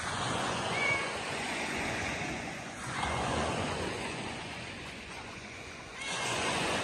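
Sea waves breaking and washing up a pebble beach, three surges about three seconds apart, each swelling quickly and then fading.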